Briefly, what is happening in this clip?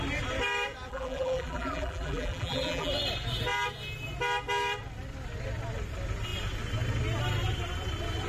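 Vehicle horns honking in several short blasts, some in quick pairs and clusters. They sound over the continuous chatter and shouting of a street crowd and the low rumble of a vehicle engine.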